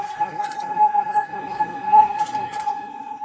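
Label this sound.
siren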